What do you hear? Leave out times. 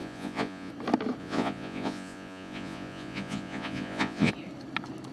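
Sewer inspection camera's push cable being fed into the sewer line: irregular clicks and knocks.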